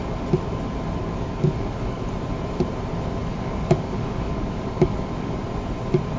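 Steady mechanical room hum with a faint thin whine, and a soft click about once a second.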